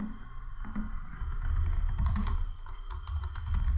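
Typing on a computer keyboard: a quick run of keystrokes, densest in the middle, over a low steady hum.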